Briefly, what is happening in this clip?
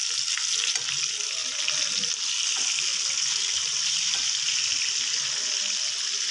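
Prawn masala fry sizzling steadily in a nonstick wok, with a steel ladle stirring through the sauce.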